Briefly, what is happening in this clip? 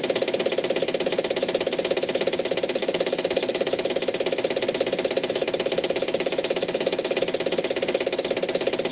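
Common-rail diesel injector test bench running steadily at idle-injection settings (600 µs pulses at 250 bar): the high-pressure pump drive whirring while a Hyundai Santa Fe injector fires in a fast, even ticking rhythm, spraying fuel into a measuring cylinder.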